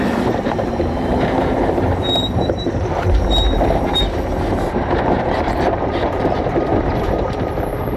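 Loaded log trailer rolling down a gravel track, heard from beneath it: tyres crunching on gravel with dense clanking and rattling from the chained wheels and trailer. A few short high squeaks come between about two and four seconds in, and a deeper rumble sets in about halfway.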